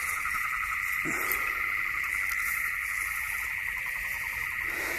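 A steady chorus of frogs calling, a dense, fast-pulsing trill that keeps on without a break.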